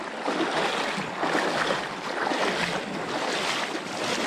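A person wading through a river, water splashing and sloshing around the legs continuously, with irregular surges as each stride pushes through.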